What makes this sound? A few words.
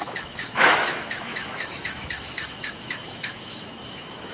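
wildlife ambience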